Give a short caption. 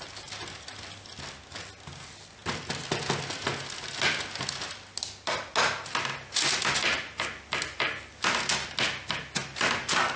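Metal spoon pressing and scraping a sticky, seedy chocolate mixture flat on baking paper over a tray: irregular scrapes, taps and paper crinkles coming in clusters.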